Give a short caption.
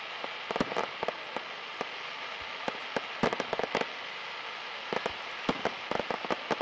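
Aerial fireworks crackling.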